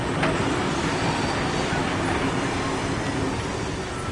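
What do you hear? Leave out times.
Steel wheels of passenger carriages rolling along the track.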